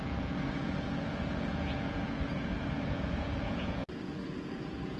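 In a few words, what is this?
fire engine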